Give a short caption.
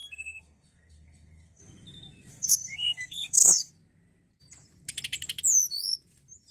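Tledekan gunung (blue flycatcher) singing in short separate phrases of clear, high whistled notes, falling slurs and brief rapid trills.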